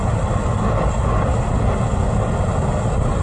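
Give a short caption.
Propane weed burner rigged as a flamethrower, burning liquid propane and jetting flame with a steady rushing roar.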